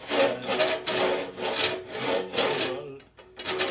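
Long-handled organ-pipe rasp scraping around the inside of a large metal organ pipe as the pipe is turned on it, in rasping strokes about two or three a second, with a short pause about three seconds in. The rasp is cutting away solder drips inside the pipe. A steady tone sounds underneath.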